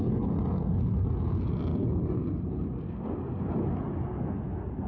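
Fixed-wing aircraft flying overhead: a loud, steady rushing engine noise that eases off slightly in the second half.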